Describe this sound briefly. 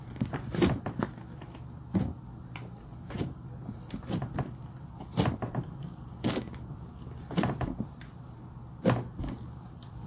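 Slime being squeezed and stretched by hand, giving irregular sticky clicks and crackles.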